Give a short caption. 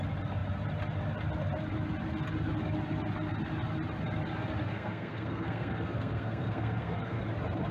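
4×4 jeep's engine running steadily as it drives over a rough gravel dirt track, with frequent small rattles and knocks from the jeep jolting over the stones.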